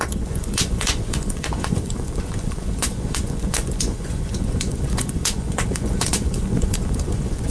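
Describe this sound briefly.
Wood logs burning in a fireplace, crackling: irregular sharp pops and snaps over a low steady rumble of flame.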